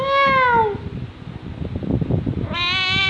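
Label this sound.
cat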